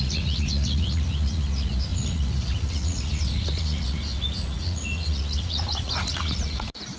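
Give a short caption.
Many birds chirping and calling at once, over a low rumble.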